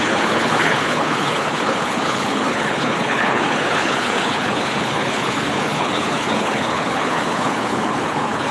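Steady city ambience: an even rushing noise with no separate events standing out.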